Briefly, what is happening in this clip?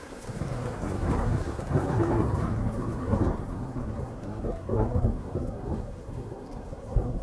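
Steady heavy rain with a long rolling thunderclap.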